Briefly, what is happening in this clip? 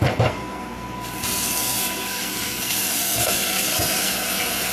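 Food sizzling in a lidded cast-iron skillet.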